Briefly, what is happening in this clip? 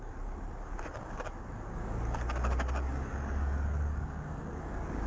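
Passing road traffic.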